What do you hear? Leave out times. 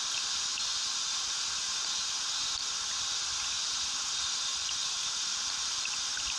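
Waterfall pouring steadily, a constant rushing of falling and flowing water with scattered small splashes of water hitting.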